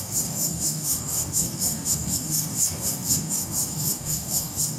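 Insects chirping in a steady pulsing rhythm, about four or five high pulses a second.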